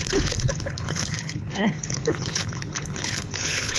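Plastic snack packet crinkling and tearing as it is bitten open, with a few short laughs.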